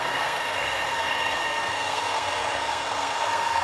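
Electric caulking gun's motor running steadily with an even whine, pressing Sika adhesive out of a cartridge.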